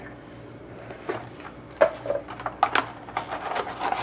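Cardboard trading card hobby box being opened by hand, its lid and cardboard insert scraping and clicking in a few short sharp sounds that start about a second in.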